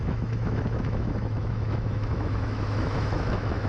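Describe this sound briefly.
Exhaust of an LLY Duramax 6.6-litre V8 turbo-diesel pickup while driving, heard right at the tailpipe, mixed with heavy wind and road rush on the microphone.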